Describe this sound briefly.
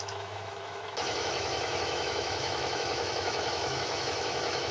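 Lathe with a belt-driven milling attachment and its electric motor running while a cutter mills a slot in a metal socket tool. It gives a steady machine hum with continuous cutting noise, and the sound changes abruptly a few times.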